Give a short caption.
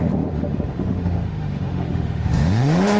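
BMW G80 M3's twin-turbo inline-six revved at a standstill through a titanium valved aftermarket exhaust. There are about five sharp blips that rise and fall back to idle; the early ones have the exhaust valves closed and the later, louder ones have them open, including two close together.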